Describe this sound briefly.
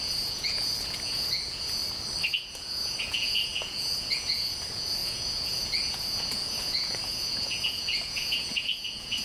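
Rainforest dawn chorus led by a steady high-pitched insect drone, with other creatures giving short repeated chirps and occasional bursts of rapid trilling over it.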